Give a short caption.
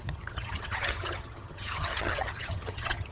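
Two dogs wading in shallow pond water at the bank, sloshing and splashing irregularly.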